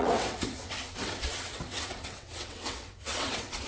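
Unboxing handling noise: a plastic packaging bag crinkling and a cardboard box and foam packing insert being moved about, with a loud knock just after the start.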